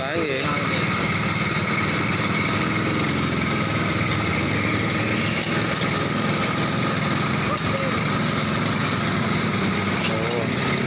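A small engine running steadily at idle, with faint voices in the background.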